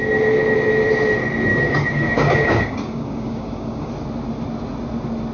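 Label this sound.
train doors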